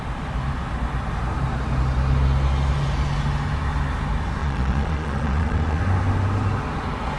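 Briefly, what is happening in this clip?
Steady urban road traffic close by: a constant rush of tyres and engines, with vehicles passing one after another, about three standing out.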